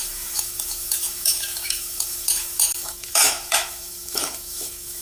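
Metal spoon stirring and scraping in a nonstick saucepan, working mashed boiled ripe plantain into a sugar and grated-coconut mixture. It makes a run of sharp clinks, about two or three a second, with two louder ones a little past halfway.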